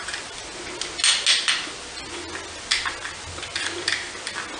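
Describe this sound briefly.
Peeler blade scraping shavings off a piece of chocolate in short, irregular strokes, with quiet gaps between them.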